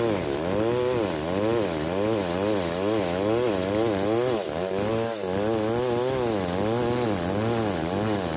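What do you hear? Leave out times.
Stihl 070 two-stroke chainsaw running under load, cutting lengthwise along a log.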